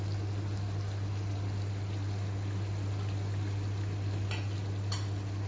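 Stove burning under a pot of thick tomato sauce simmering: a steady low hum with a hiss, and two short clicks about four and five seconds in.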